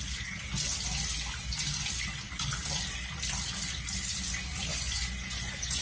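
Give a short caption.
Bathroom faucet running into a sink, with water splashing as soap is rinsed off a face. The running water goes on steadily throughout.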